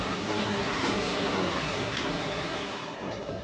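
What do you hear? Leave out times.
Small fishing boat's engine running steadily under way over wind and water noise.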